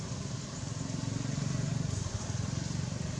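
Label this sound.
engine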